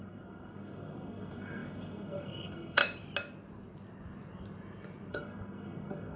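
Metal spoon stirring and scraping crumbly ragi-flour dough in a glass mixing bowl, with two sharp clinks of spoon on glass about three seconds in.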